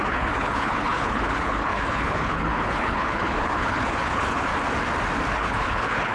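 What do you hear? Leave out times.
Steady road traffic noise from a busy street, an even hum of passing cars.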